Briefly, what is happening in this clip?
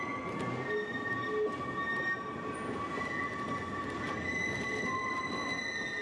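Passenger train's steel wheels squealing against the rails, several high steady squeals that come and go and shift in pitch over the running rumble of the cars.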